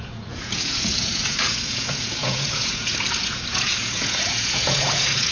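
Water running from a tap, turned on about half a second in and then flowing steadily, with a sharp click about one and a half seconds in.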